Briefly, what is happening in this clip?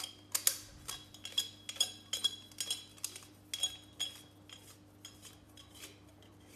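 Brass sev press being handled as its fine-holed disc is fitted.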